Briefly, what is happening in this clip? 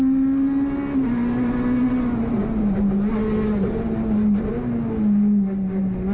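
Peugeot 208 R2 rally car's 1.6-litre four-cylinder engine heard from inside the cabin, driven hard on a stage. The engine note climbs steadily and drops sharply at each upshift, several times, and falls away under braking a couple of times before pulling up again.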